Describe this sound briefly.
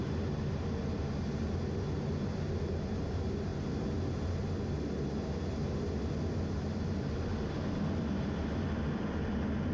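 The EA-18G Growler's twin General Electric F414 turbofan engines running steadily on deck, heard from inside the cockpit as a loud, even roar over a low hum.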